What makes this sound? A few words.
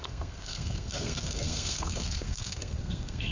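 spray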